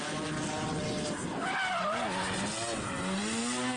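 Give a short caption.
Drift cars' engines revving hard, their pitch swooping up and down as the throttle is worked through the slides, over tyres squealing and skidding sideways. The sound jumps abruptly a few times between runs.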